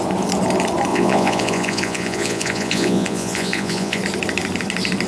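Stir stick stirring thinned acrylic and enamel paint in a small plastic cup: faint, quick, irregular clicks and scrapes of the stick against the cup wall.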